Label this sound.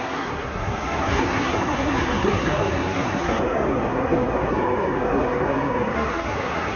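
ocean surf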